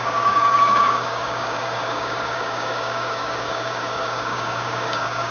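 Metal lathe running, its tool machining a thick-walled 4130 chromoly tube: a steady motor hum, with a brief high whine from the cut during the first second or so.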